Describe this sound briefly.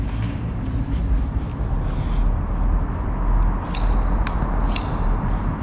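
Scattered knocks and clicks of equipment being handled and set down on a concrete floor.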